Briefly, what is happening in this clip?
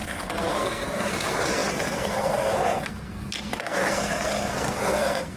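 Skateboard wheels rolling around a concrete bowl: a continuous rolling rumble that swells and fades as the rider carves, broken by several sharp clacks of the board.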